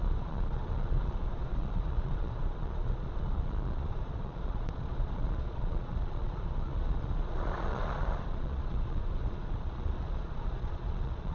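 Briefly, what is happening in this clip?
Steady low rumble of a vehicle driving on a wet highway, with engine and road noise and the hiss of tyres on wet pavement.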